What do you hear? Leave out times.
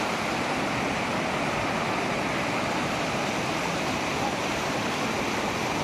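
Shallow rocky river rushing steadily over stones and small rapids.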